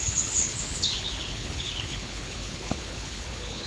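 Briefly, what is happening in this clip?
Outdoor ambience: small birds chirping a few times, short high calls, over a low steady rumble.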